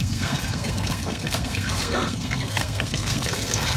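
Steady hiss with faint crackling from shallow liquid heating in an aluminium pot over a charcoal stove, as lemongrass stalks are laid into it.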